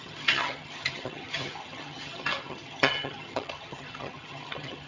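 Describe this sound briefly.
Metal ladle stirring broth in an aluminium wok, scraping and swishing with sharp clanks against the pan, a few of them ringing briefly.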